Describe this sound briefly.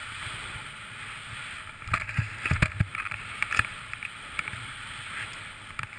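Snowboard gliding through deep powder snow: a steady rushing swish of the board through the snow, broken by frequent sharp thumps and knocks.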